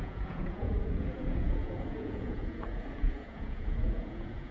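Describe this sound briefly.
Low, uneven rumble of a handheld camera being walked through a quiet museum gallery.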